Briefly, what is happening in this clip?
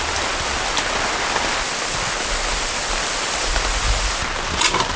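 Steady rain pattering on a tarp shelter, an even hiss throughout.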